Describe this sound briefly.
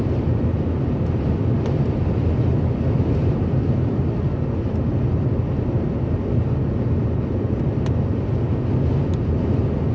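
Steady low rumble of a car cruising at motorway speed: tyre and road noise with engine drone, even and unchanging throughout.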